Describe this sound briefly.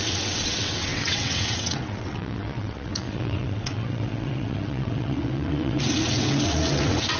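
Tap water running into a sink and over a film negative that is being rinsed and rubbed by hand.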